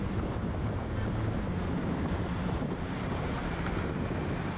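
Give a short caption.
Wind rushing over a helmet-mounted action camera's microphone while riding a bicycle, over a steady rumble of traffic.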